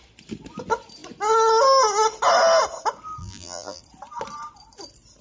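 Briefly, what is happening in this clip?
Rubber screaming-chicken toy being bitten and squeezed by a dog.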